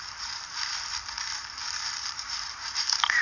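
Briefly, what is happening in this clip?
Steady hiss with faint crackling.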